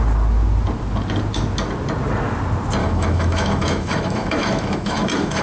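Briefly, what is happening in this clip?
Hand tool turning the bolts of a door striker plate on a Triumph Spitfire Mk3's door post.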